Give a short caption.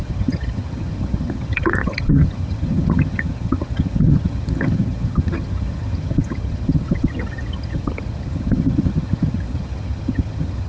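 Muffled underwater sound picked up by a camera held beneath the lake surface.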